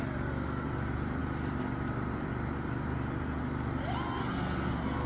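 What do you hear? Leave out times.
A small electric motor whines up and down several times, each time rising in pitch, holding briefly and falling away, over a steady low rumble.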